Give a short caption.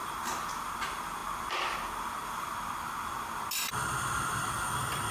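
Knife chopping green beans on a cutting board.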